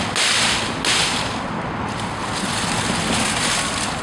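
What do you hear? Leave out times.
Hatchet chopping into a fresh poplar branch.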